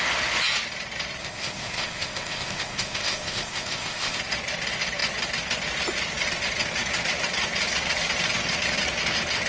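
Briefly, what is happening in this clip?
Belt-driven machine cutting steel tube into short pieces, with metallic rattling and clanking.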